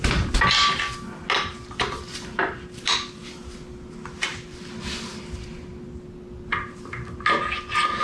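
Hand wrench clinking on metal while the oil pump is unbolted from a small-block Chevy V8 block: scattered sharp metallic clicks and clanks, with a lull in the middle and a faint steady hum underneath.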